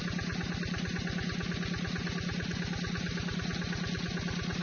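Single-cylinder diesel engine of a two-wheel hand tractor idling steadily, an even fast chugging of about ten beats a second.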